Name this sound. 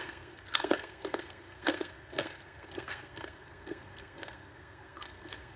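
murukku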